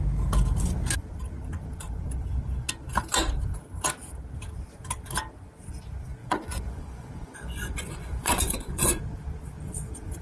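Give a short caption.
Scattered light clicks and taps at irregular intervals.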